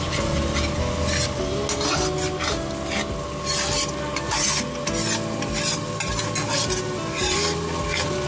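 A spatula scraping round a kadai in repeated strokes, stirring thick onion-tomato masala that sizzles as it fries with freshly added ground spices and a splash of water.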